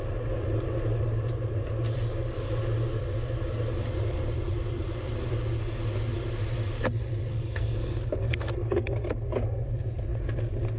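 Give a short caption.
Steady wind and road rumble on the microphone of a camera riding along on a road bicycle.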